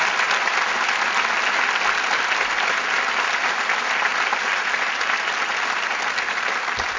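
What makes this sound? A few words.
applause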